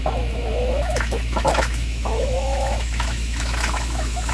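A hen gives two drawn-out, wavering calls about a second apart, each lasting under a second, with light clicks and ticks between them.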